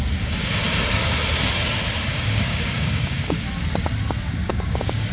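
Small waves washing in on a sandy beach, with wind rumbling on the microphone. The wash swells about half a second in and eases off, and a run of short, light ticks comes in the second half.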